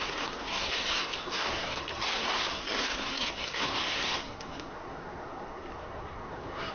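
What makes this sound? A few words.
footsteps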